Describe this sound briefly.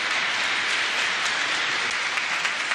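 Audience applauding, a dense, even clapping.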